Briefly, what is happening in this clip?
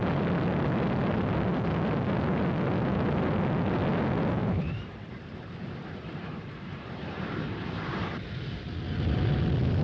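YF-16's Pratt & Whitney F100 turbofan jet engine running loud and steady.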